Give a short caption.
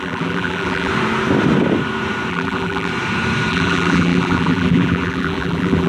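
Farm machinery running with gusts of wind buffeting the microphone.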